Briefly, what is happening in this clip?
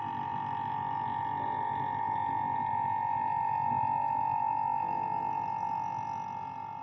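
A UV curing station for resin 3D prints running, its cure cycle just started.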